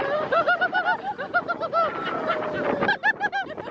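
High-pitched laughter: quick, repeated giggling syllables in two runs, with a short break in the middle.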